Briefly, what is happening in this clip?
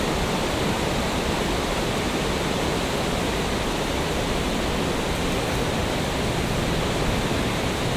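Steady, even rushing noise like static or running water, with no clear pitch or rhythm, holding the same level throughout.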